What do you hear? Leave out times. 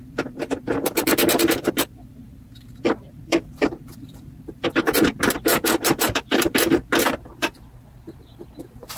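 Hand work at a car's front end: scattered sharp clicks and knocks.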